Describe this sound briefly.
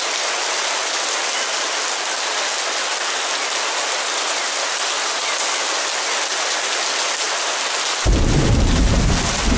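Steady rain falling.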